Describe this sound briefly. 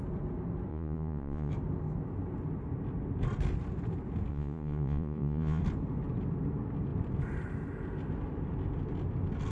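Steady engine and road rumble inside a Kia's cabin, with a few faint clicks, while the car struggles and will accelerate no faster.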